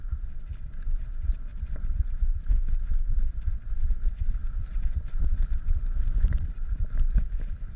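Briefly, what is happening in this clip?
Mountain bike riding over bumpy bare rock, heard from a camera on the rider: heavy wind rumble on the microphone with scattered knocks and rattles as the bike goes over bumps.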